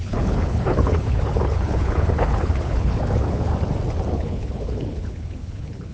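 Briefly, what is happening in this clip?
Rolling thunder over rain.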